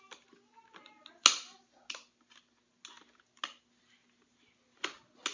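Sharp clicks and snaps of a cutting tool working at a tough plastic zip tie on a toy blaster, about six of them, the loudest about a second in.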